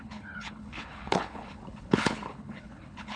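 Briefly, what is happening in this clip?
Tennis ball struck by rackets and bouncing on the court during a rally.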